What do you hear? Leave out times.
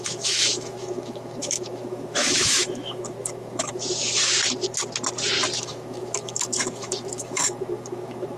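Hand-handling noise from a Philco car radio's metal chassis and its wiring: scattered small clicks and taps, with a few short scraping rustles as it is turned over.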